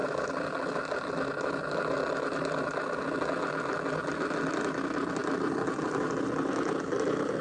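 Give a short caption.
Liliput H0-scale BR 45 model steam locomotive running on track.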